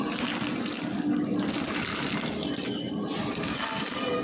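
A bare hand kneading and squeezing shredded sweet pumpkin with wet ground masoor lentil paste and spices in a glass bowl, making steady soft squishing and rustling.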